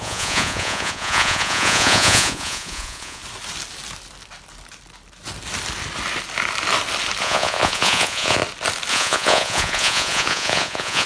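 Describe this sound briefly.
Plastic bubble wrap crinkling and rustling as it is handled close to the microphone, in stretches with short pauses.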